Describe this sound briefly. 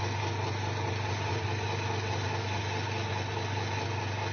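4 hp flat-die pellet mill running steadily under load, pressing poultry feed mash into pellets: a continuous machine drone with a strong low hum.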